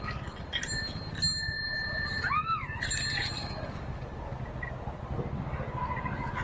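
Bicycle bell rung a few times during a ride, each ring fading out over about a second, over a steady low rumble of wind and road noise. About two and a half seconds in there is a short tone that rises and falls.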